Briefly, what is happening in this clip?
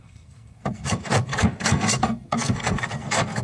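Steel pry bar scraping and chipping layers of old sealant off a metal plumbing vent flashing on a concrete tile roof.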